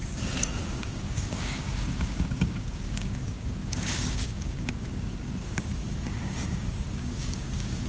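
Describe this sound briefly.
Craft knife cutting the resist stencil on a glass sheet: faint scratching with a few sharp clicks.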